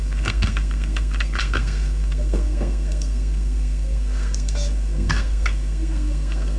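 Computer keyboard typing: faint, irregular keystrokes in short runs, as a word is typed into a code editor and then deleted.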